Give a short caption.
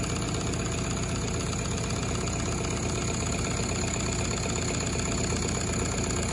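Accucraft Ruby G scale live steam locomotive running on compressed air with its wheels spinning free.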